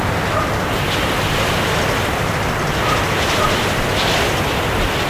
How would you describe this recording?
hilltop, wind SW 38 km/h, ZOOM F1, XYH-6 cap, Cerro Sombrero was founded in 1958 as a residential and services centre for the national Petroleum Company (ENAP) in Tierra del Fuego.